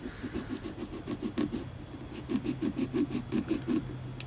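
Small serrated carving knife sawing through pumpkin rind and flesh with quick back-and-forth strokes, about five a second.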